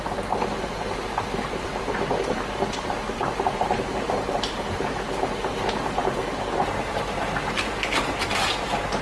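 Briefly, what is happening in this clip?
Kitchen knife cutting vegetables on a bamboo cutting board.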